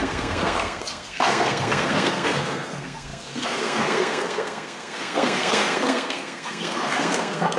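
Oars splashing and water sloshing as an inflatable rubber boat is rowed, the strokes coming about every two seconds.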